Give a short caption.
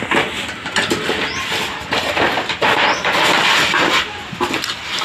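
Cardboard box being opened and handled on a concrete floor: irregular scraping and knocks as the inner tray slides out of its sleeve.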